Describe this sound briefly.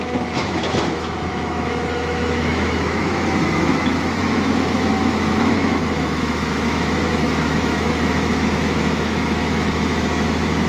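Tata Hitachi EX200LC hydraulic excavator running steadily under load, its diesel engine droning, with broken rock grinding and clattering in the bucket.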